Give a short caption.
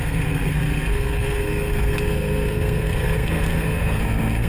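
2003 SVT Mustang Cobra's supercharged 4.6-litre V8 cruising at steady freeway speed, heard from the open-top cabin under heavy wind and road noise.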